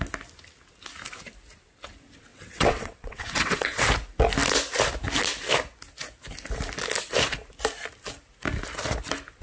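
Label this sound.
slime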